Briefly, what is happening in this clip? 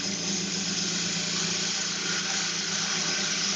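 Spindle gouge cutting a thin spindle spinning on a wood lathe: a steady hiss of shavings over the lathe's hum.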